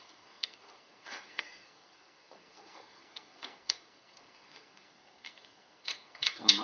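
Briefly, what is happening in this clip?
Light clicks, taps and rubbing of battery cables and tools being handled while wiring an engine's starter.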